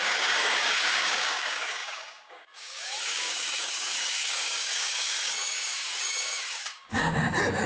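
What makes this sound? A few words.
woodworking tools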